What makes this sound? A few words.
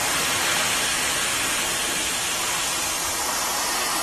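spray paint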